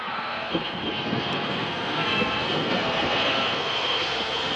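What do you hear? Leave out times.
Boeing 777-300ER's two GE90-115B turbofans passing low overhead on final approach.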